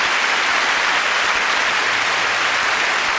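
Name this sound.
applause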